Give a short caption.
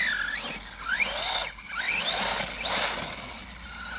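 Electric motor of a Redcat Camo TT Pro RC trophy truck, run on a 3S LiPo, whining under throttle with its pitch sweeping up and down in quick bursts.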